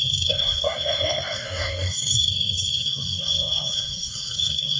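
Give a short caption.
A steady chorus of night insects trilling in a fast, pulsing buzz.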